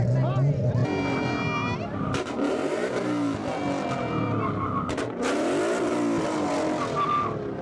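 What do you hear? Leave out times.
A performance car engine revving hard in repeated bursts against a two-step launch limiter.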